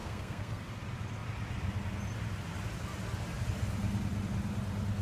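Engines of vintage cars and wood-bodied station wagons driving past in a line, a steady low rumble.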